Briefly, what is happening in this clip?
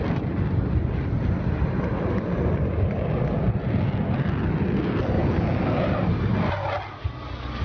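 Loud jet noise from US Navy Blue Angels F/A-18 Hornet fighter jets flying past low.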